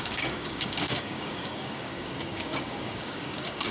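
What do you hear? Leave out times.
Scattered sharp metallic clicks and clinks, mostly in little groups of two or three, as hands move stitches on a flatbed knitting machine's metal needle bed with a transfer tool.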